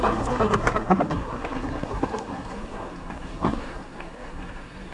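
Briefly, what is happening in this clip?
Polygon Siskiu T8 mountain bike riding down a rocky singletrack: tyres rumbling over rock and dirt, with frequent sharp knocks and rattles from the bike over the bumps, and wind buffeting the microphone.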